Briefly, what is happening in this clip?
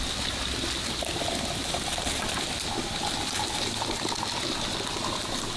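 Freshly boiled water poured from a metal kettle into a ceramic teapot, a steady stream running and splashing into the pot.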